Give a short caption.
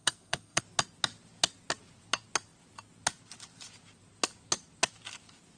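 Machete chopping into green coconuts with sharp knocks. First a few spaced strikes.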